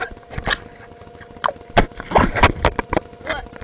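Water sloshing and splashing around a camera as it comes up out of the lake, with irregular sharp knocks on its housing bunched in the second half. A faint steady hum runs underneath.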